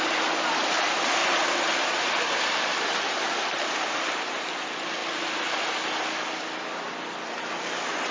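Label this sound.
waves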